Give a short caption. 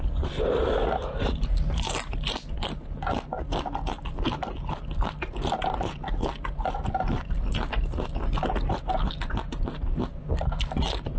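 Close-miked crunching and chewing of raw red chili peppers, dense rapid crunches throughout.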